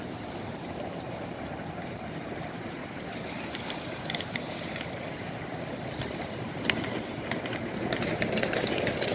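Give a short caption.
Steady rush of river water washing against a stone quay wall.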